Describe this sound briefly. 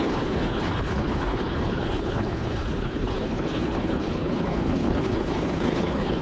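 Wind buffeting the microphone of a riding motorbike, mixed with road and engine noise, steady throughout.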